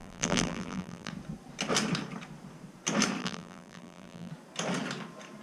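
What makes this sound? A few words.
scooter engine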